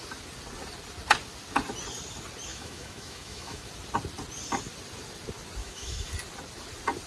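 Sharp knocks of bamboo being worked, coming in pairs about half a second apart, three times, over faint high chirps in the background.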